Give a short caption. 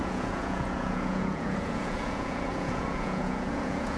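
Outboard motor running steadily under way while high-speed trolling, a constant engine drone over the rush of water and wind on the microphone.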